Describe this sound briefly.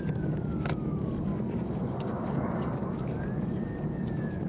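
An emergency vehicle siren wailing.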